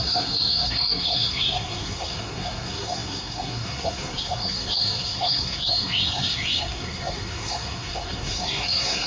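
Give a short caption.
Birds chirping outdoors: three short high phrases of falling chirps.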